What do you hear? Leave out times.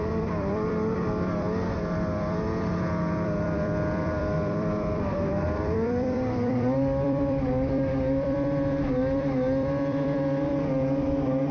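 Snowmobile engine running at high, sustained revs as the sled skims across open water.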